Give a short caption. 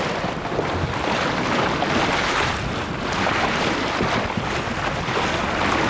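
Wind buffeting the microphone and water splashing against a wooden rowing boat on choppy water, with irregular short splashes throughout.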